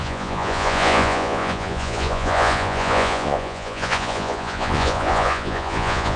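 Waves splashing against a small boat in uneven surges every second or two, with wind rumbling on the microphone.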